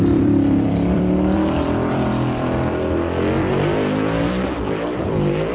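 Off-road hill-climb buggy's engine revving hard under load as it climbs, its pitch holding high and then rising and falling repeatedly, starting suddenly at full volume.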